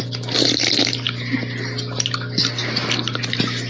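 A drink gulped from an aluminium soda can, with a short burst of slurping and swallowing about half a second in, then faint mouth clicks, over a steady low hum.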